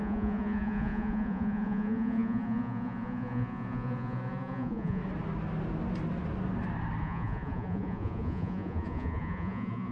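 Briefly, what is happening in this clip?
Race car engine heard from inside the car at racing speed.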